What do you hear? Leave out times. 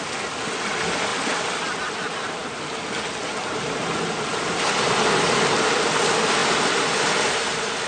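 Ocean waves washing onto a sandy beach.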